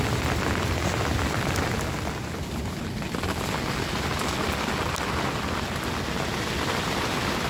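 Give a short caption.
Heavy rain falling steadily, with scattered drop hits.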